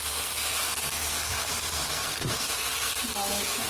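Hot oil sizzling steadily in a wok as battered pieces deep-fry. A single dull knock comes about two and a half seconds in.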